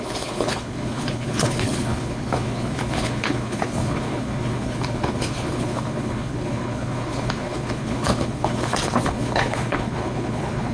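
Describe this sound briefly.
A folded paper zine being handled and unfolded: scattered short crinkles and taps of paper, over a faint steady low hum.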